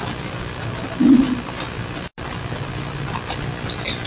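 A few computer mouse clicks, short and sharp over a faint steady hiss: one about two seconds in, then a quick pair and another near the end. A brief low sound comes about a second in.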